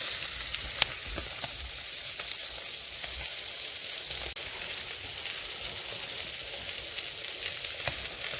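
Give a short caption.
Whole freshwater fish sizzling on a ridged metal grill grate over hot charcoal embers: a steady high hiss with scattered small crackles.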